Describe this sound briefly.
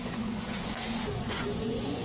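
Plastic chassis of an old CD player being handled and turned over: scattered clicks and knocks and a few short scraping rushes of noise, over a steady low hum.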